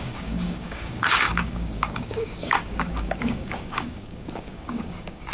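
Plastic toy building blocks clicking and knocking as they are handled and pressed together: a short cluster of clicks about a second in, then single sharp clicks every second or so.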